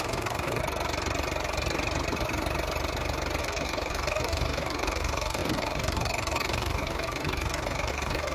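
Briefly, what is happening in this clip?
Tractor diesel engine running steadily with a clattering knock.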